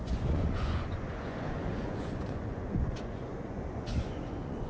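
Low, steady rumble of surf, with a few brief clicks.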